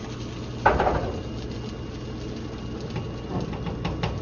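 Pancake batter sizzling faintly in a lightly oiled nonstick frying pan, a steady soft hiss. A brief louder noise comes about a second in, and a few small ticks near the end.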